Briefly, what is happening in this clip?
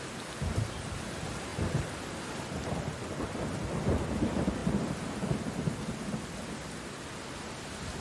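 Steady rain falling on plants.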